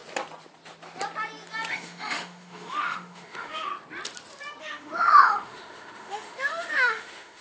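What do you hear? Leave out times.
Young children's voices calling and chattering while they play, not close to the microphone.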